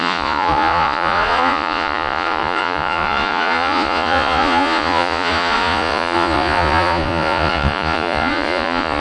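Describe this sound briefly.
Turbocharged five-cylinder engine of an Audi Sport Quattro rally car revving hard, its pitch rising and falling again and again as it is driven flat out, with tyres squealing as the car slides.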